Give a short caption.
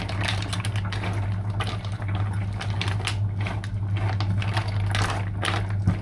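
Sauce bubbling and popping in a frying pan around cooked mussels that have all opened, an uneven run of small crackles and pops. A steady low hum runs underneath.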